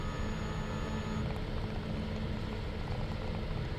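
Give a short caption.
Steady low mechanical hum of the Iscador sap-mixing machine running.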